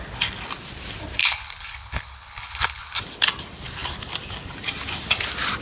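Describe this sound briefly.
A cardboard playing-card tuck box being opened by hand: a few sharp paper clicks and snaps as the seal and flap are worked open.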